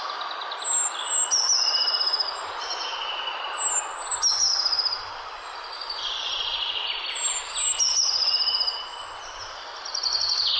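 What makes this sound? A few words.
birds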